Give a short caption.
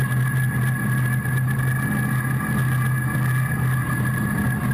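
ASA speed truck's racing engine heard from inside the cab, very loud.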